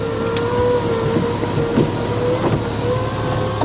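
Electric motor of a Land Rover Discovery 4's front sunroof running with a steady whine as the glass panel closes, stopping just before the end, with a few faint clicks along the way.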